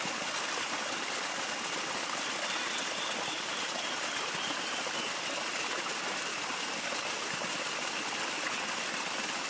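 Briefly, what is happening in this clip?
Steady rush of running water, like a stream.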